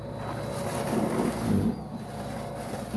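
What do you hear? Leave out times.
Snapper XD 82-volt brushless snow broom running, its motor and impeller whirring steadily while it is pushed through snow.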